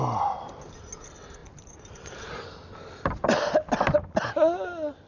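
Clattering and metallic rattling at a wooden garden shed door, like a latch or hasp being worked and things knocked about inside, with a few short squeaks near the end.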